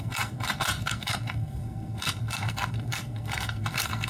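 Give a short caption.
A plastic 2x2 Rubik's cube being scrambled by hand.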